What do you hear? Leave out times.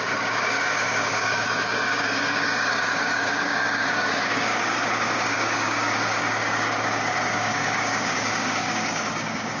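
Combine harvester running while cutting wheat: a steady engine and machinery drone with a low hum.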